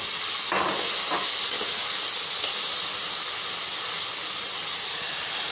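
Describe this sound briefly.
Chopped button mushrooms sizzling in hot oil in a pan while a wooden spatula stirs them.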